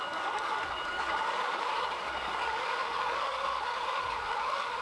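775 brushed DC motors driving a 3D-printed RC tank's helical-gear gearboxes and chain tracks through snow: a steady mechanical whine with a slight waver.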